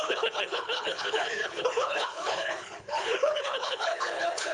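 A group of people laughing hard together, with excited voices mixed in; the laughter dips briefly about three seconds in.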